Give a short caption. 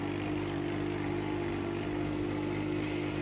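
Mitsubishi 4×4 mini tractor's engine running steadily under load as it works through flooded paddy mud.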